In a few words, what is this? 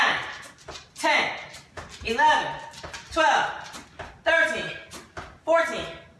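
woman's voice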